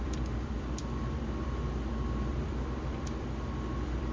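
Nugget ice machine running through a descaling clean: a steady low mechanical hum, with a faint high whine that comes and goes and a few light clicks.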